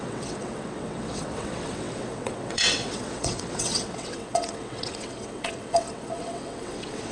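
Brass bowl handled while seasoned greens are tossed in it by hand: one sharp knock about two and a half seconds in, then several lighter knocks, a few leaving a short ringing tone from the bowl.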